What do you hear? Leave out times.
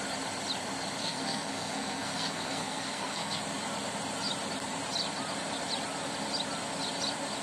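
Truck-mounted borewell drilling rig running with a steady drone.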